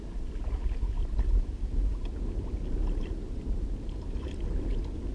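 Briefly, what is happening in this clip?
Wind rumbling on the microphone over water lapping against a kayak hull, with a few faint clicks.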